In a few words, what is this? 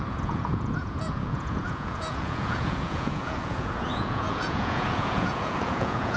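goose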